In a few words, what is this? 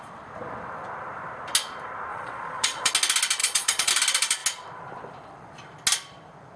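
sawmill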